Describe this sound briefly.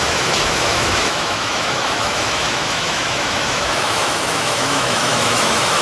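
Steady monsoon rain falling and splashing on a wet stone-paved courtyard: an even, unbroken hiss.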